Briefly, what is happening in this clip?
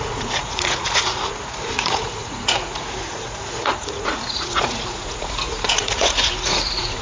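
Gloved hands working loose potting mix in a galvanized metal tub, an irregular crunching and rustling of soil broken by sharp scrapes and clicks as a seedling is potted up.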